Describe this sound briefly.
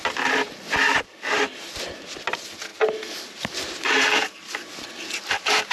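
Hand-tool work as the oil drain plug is wound back into a John Deere 6110 tractor's oil pan.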